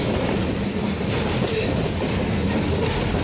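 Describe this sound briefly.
Freight cars of a long train rolling past at close range: a steady rumble of steel wheels on the rails, with sharp clacks as the wheels cross rail joints.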